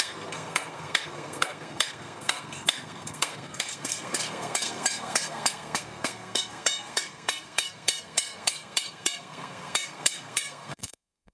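Hand hammer and sledgehammer striking hot steel on an anvil, blacksmith forging a knife blade, in a steady run of about three blows a second. The blows stop suddenly near the end, leaving near silence broken by a few faint clicks.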